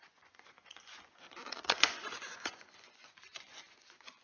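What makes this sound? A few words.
cardboard box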